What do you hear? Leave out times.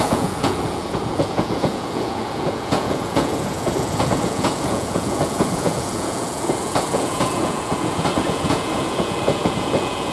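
CrossCountry Voyager diesel multiple unit running through the station.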